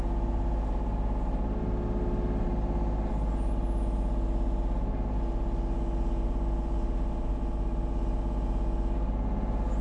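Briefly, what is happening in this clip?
Kubota KX033-4 mini excavator's three-cylinder diesel engine running steadily under load while the arm and bucket work in brush, with a steady whine that comes and goes in stretches as the hydraulics are worked.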